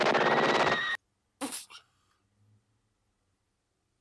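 A burst of rapid gunfire from a film soundtrack lasting about a second, followed by one more short, sharp report.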